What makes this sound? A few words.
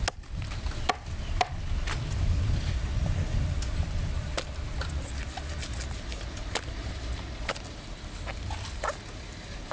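cleaver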